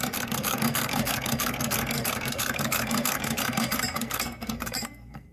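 1881 Singer Model 12 transverse-shuttle sewing machine, hand-cranked, stitching cotton: an even, quick clatter of about six stitches a second that stops about five seconds in.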